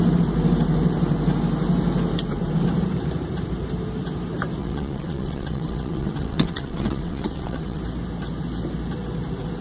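Engine hum and road noise inside a moving vehicle's cabin, with a few faint clicks and rattles.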